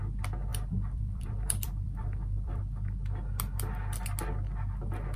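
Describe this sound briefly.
Lock pick and tension wrench working the pins inside a cheap unbranded brass pin-tumbler padlock, making small irregular clicks and scrapes of metal on metal. A steady low hum runs underneath.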